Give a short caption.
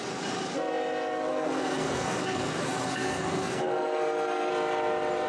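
CN freight train led by GE ES44AC locomotives sounding a multi-chime air horn in about four long blasts. The steady rumble and wheel clatter of the freight cars rolling past follow.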